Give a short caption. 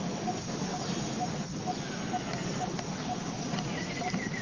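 Outdoor ambience.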